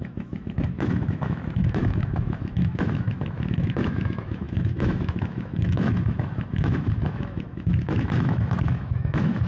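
Aerial firework shells bursting one after another, a sharp bang about once a second over a continuous low rumble, with dense crackling between the bangs.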